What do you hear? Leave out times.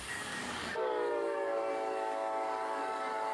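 Diesel locomotive horns sounding.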